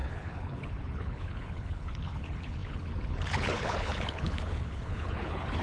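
Current of a muddy, flooded river rushing past the bank, a steady noise, with a brief louder hiss about three and a half seconds in.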